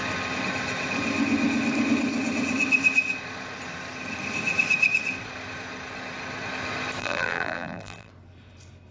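Metal lathe running with a steady pitched whine as a high-speed-steel tool bit chamfers the end of a threaded stud bolt, the cut growing louder twice. About seven and a half seconds in, the lathe is switched off and its pitch falls away as the chuck spins down.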